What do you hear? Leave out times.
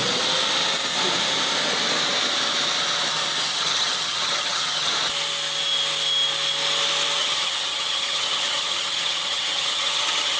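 Electric angle grinder running continuously with an abrasive disc held against stainless steel trim, grinding down a weld.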